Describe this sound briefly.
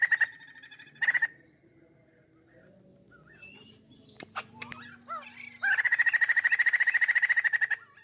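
White-crested laughingthrush singing.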